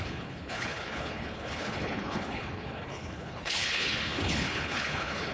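Ball hockey play in an echoing indoor rink, with a steady background of play and hall noise. About two-thirds of the way in comes one loud, sharp crack of a hard hit, stick or ball striking, that rings on in the hall.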